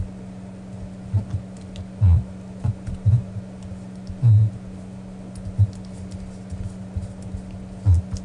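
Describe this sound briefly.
Handling noise: scattered light taps and knocks as a foam pad is pressed onto a lithium-ion battery pack and the opened plastic air duster housing is moved about on a work mat, over a steady low hum.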